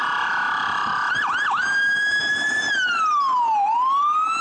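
Police car siren sounding. A steady tone with a few quick chirps, then a wail that falls for about a second and rises again.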